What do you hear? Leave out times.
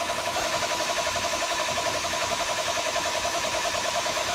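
Prusa Mini 3D printer printing, faint: the stepper motors whine as the print head moves, over a steady high hum.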